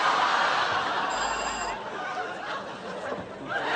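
Studio audience laughing, the laughter easing off about two seconds in and swelling again near the end.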